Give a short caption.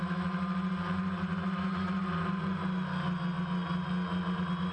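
DJI Phantom quadcopter's four electric motors and propellers in flight, heard through the GoPro mounted on it: a loud, steady buzzing drone with a higher whine that wavers slightly in pitch.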